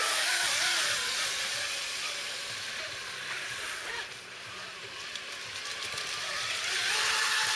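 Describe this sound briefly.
Radio-controlled jet boat's brushless electric motor and Graupner jet drive running at speed over rough water: a steady whine over the rush of water, wavering in pitch a few times with the throttle.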